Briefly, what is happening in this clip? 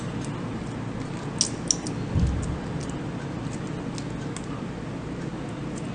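Foil cheese-sauce pouch of a Velveeta shells and cheese kit crinkling as it is squeezed by hand.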